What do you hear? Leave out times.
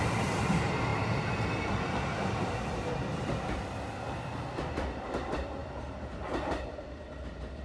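JR Shikoku 7200 series electric train pulling out and accelerating.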